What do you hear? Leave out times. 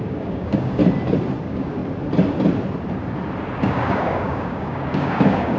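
Loaded autorack freight cars rolling past.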